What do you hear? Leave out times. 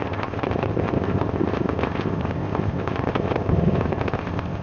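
Rain pattering on a rain fly just overhead, heard from underneath: a dense patter of individual drop hits on the fabric. A low rumble swells and fades a few times beneath the patter.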